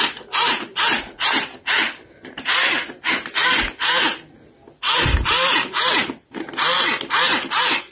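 Hand-twisted pepper mill grinding black peppercorns: a quick series of grinding turns, about two to three a second, pausing briefly twice.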